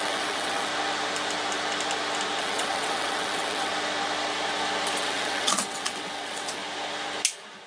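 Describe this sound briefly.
Soldering fume extractor fan running steadily with a whirring hum.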